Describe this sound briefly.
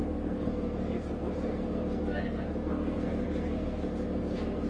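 Inside a 2009 New Flyer D40LFR city bus, its Cummins ISL diesel engine idling with a steady low hum while the bus stands still.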